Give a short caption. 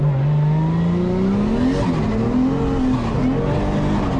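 Toyota GT86's engine heard from inside the cabin, revving up and down over and over as the car is driven hard through gear changes.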